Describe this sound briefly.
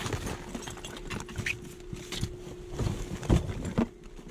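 Plastic garbage bags rustling and crinkling as gloved hands rummage through trash, with irregular knocks and clatters of hard items being shifted, over a faint steady hum.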